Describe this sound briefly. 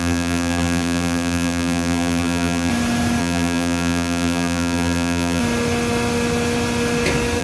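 CNC oscillating-knife leather cutting machine running: a steady hum under an even noise, with three short clicks spread through.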